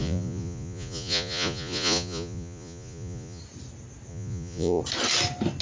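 Metal clinks and scrapes of a motorcycle engine's cylinder block being slid up and down over the piston and set down on the crankcase: a scattering of sharp clicks, loudest about five seconds in. The piston binds in the bore, which the mechanic calls badly tight.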